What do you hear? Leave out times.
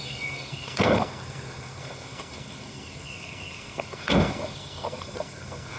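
Split firewood pieces tossed one at a time into a wheelbarrow tub.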